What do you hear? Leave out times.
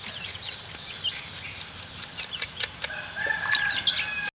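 Chickens clucking against a run of short wet squelches and rubbing from hands scrubbing a cow's hide in a basin of water.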